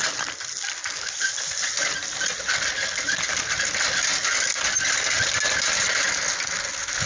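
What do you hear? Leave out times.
Bicycle ridden over a rough dry dirt track: tyres crunching on the soil, the frame and fittings rattling in quick clicks over bumps, and dry grass brushing past.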